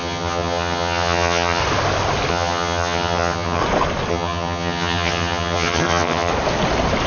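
Water rushing and splashing past the hull of a sailboat moving under sail, with wind buffeting the microphone. The rush swells a few times, most strongly about six seconds in.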